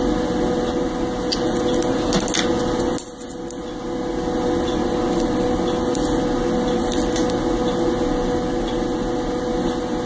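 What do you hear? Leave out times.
Steady low electrical hum, with a few small clicks.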